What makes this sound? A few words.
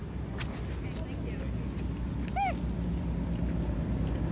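vehicle engine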